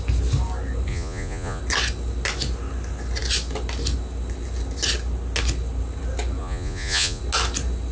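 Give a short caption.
Pokémon trading cards sliding against each other as they are moved one at a time from the front to the back of a small stack.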